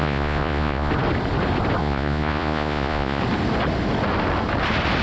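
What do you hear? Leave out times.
Yamaha XT250's air-cooled single-cylinder engine running steadily while riding, with wind noise over the microphone.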